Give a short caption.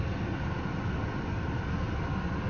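Truck engine running steadily at low speed, heard from inside the cab as an even low rumble with a faint high hum above it.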